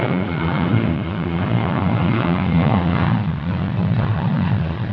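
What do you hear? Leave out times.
Boeing 737 jet engines at takeoff power as the airliner climbs out, a steady roar with a thin high whine over it in the first part.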